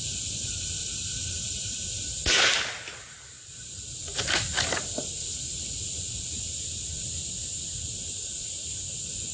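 A single shot from a Howa M1100 bolt-action .22LR rifle firing CCI standard-velocity ammunition: one sharp report nearly two and a half seconds in. About two seconds later comes a quick run of metallic clicks as the bolt is worked to eject the case and chamber the next round. A steady high insect hiss runs underneath.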